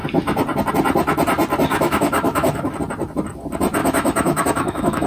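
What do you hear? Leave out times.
Scratch-off lottery ticket being scraped with a round scratcher disc: rapid, even back-and-forth scratching strokes as the coating comes off.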